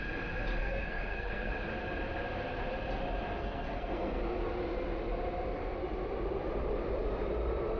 in the Station, On the platform, Binaural recordings, Zoom H4n+ Soundman OKM II
6 February 2014, 16:55